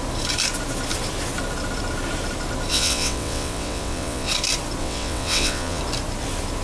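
Scissors snipping through the cotton fleece of a sweatshirt's neckband, cutting just above the stitching. About half a dozen short, faint, irregularly spaced cuts.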